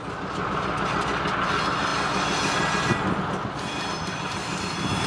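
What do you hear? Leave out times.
Two EMD GP15-1 diesel locomotives, each with a 12-cylinder two-stroke engine, running slowly with a steady low drone.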